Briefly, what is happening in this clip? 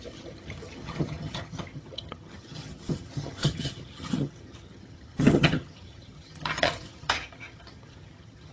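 Sheet-metal drive caddy and steel computer chassis clinking and knocking as the caddy is handled and fitted into the case.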